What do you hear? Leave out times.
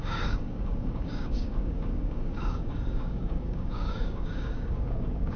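Liquid being poured and dripping, with scattered small clicks and knocks as a glass and mug are handled, over a steady low rumble.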